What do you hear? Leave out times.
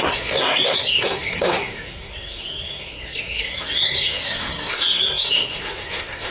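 Birds chirping and singing throughout, quick varied calls.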